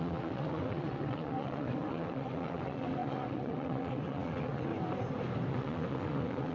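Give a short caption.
Racing stand-up jet ski engines heard from a distance, their pitch rising and falling as the riders throttle through the turns, over a steady hiss of water and wind.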